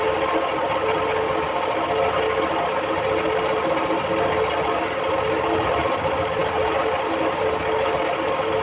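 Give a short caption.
Piston air compressor running steadily with a regular chugging knock, pumping air through a hose into a tractor tyre.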